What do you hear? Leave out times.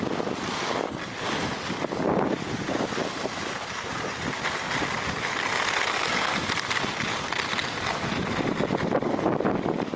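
Wind rushing over the microphone together with the hiss and scrape of skis running on groomed snow during a fast downhill run, swelling and easing with the turns.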